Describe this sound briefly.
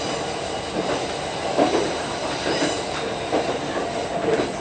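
Diesel railcar running on single track.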